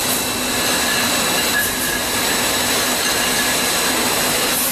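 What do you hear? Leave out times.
Wine bottling and labelling line running: a steady machine hiss with faint steady whining tones and a few brief clatters.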